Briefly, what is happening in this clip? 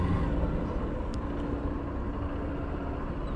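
Motorcycle engine running amid street traffic.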